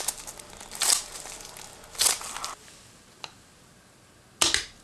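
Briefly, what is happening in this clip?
Hands shifting a plastic-wrapped cordless drill in its clamp.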